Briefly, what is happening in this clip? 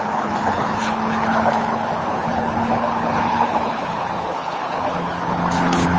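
Road traffic on a busy bridge: a steady wash of tyre and engine noise with a low hum running through it.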